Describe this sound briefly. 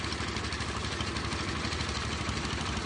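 Small stationary engine driving a horizontal boring machine, running steadily at a constant speed.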